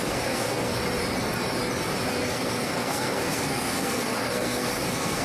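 PVC wire coating machine running: a steady, even mechanical noise with a faint steady hum, as its take-up drum winds the green PVC-coated wire.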